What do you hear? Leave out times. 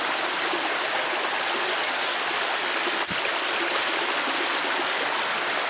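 Shallow rocky mountain stream flowing over stones, a steady rushing of water.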